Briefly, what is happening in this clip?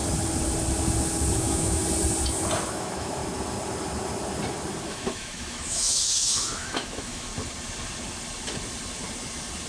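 Workshop machine noise.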